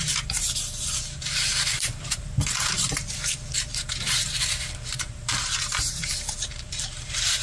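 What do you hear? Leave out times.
Folded paper origami units rustling and scraping against one another as they are handled and slotted into a 3D origami swan body, in short, irregular, crisp rasps.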